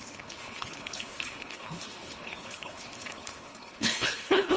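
A puppy lapping and smacking at soft food on a plate, making a quick, irregular run of small wet clicks. About four seconds in, a person's voice, louder than the lapping, starts up.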